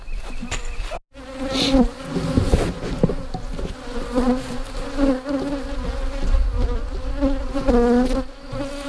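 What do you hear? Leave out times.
Honeybees buzzing close to the microphone, flying around its furry windscreen.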